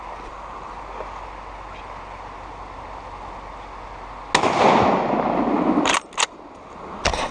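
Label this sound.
rifle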